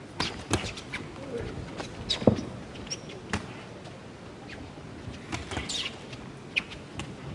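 Boxing bout in progress: an irregular scatter of sharp smacks and knocks from punches, gloves and footwork on the ring canvas, the loudest about two and a half seconds in, over steady arena background noise.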